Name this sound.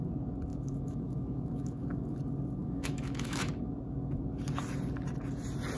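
soap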